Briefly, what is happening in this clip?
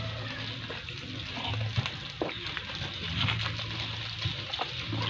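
Pork belly slices sizzling faintly on a tabletop grill, with a few scattered light clicks of a fork against the grill and meat.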